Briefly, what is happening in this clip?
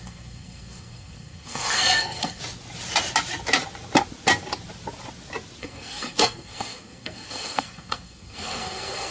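Handling an aluminum form holder: sharp clicks and clacks from its spring clip and hinged cover, about a dozen, spread unevenly, with a few short stretches of rustling.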